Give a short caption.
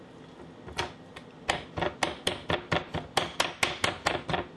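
A fork jabbed again and again into a rack of raw pork ribs on a cutting board, the tines clicking against the board.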